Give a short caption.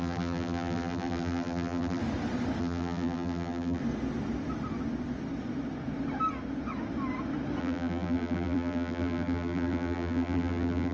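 Crawler-mounted borewell drilling rig running steadily while drilling, a constant low mechanical drone, with a few faint squeaks and clicks.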